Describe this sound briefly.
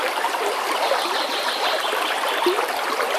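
Steady trickling and bubbling of aquarium water circulation from the tank's pump and air stone.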